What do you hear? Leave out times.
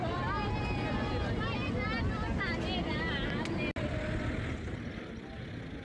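Steady low rumble of a bus engine and road noise, heard from inside the moving bus.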